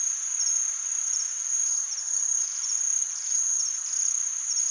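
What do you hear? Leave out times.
Insects trilling in a steady, high-pitched drone, with bird calls over it.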